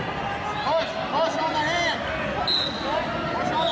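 Wrestling shoes squeaking again and again on the mat as the wrestlers scramble, with a brief high whistle tone near the end.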